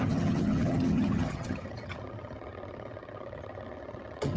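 Compact twin-tub washing machine's wash motor humming as it churns a load of clothes in water, cutting out about one and a half seconds in and starting up again abruptly near the end. The pause and restart are the agitator stopping and going again, which the owner takes for it switching direction.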